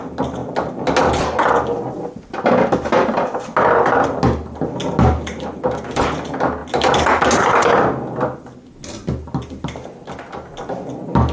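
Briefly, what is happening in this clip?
Foosball table in play: a steady run of knocks and clacks as the ball is struck and passed between the figures and the rods slide and bump against the table, with a few sharper, louder hits.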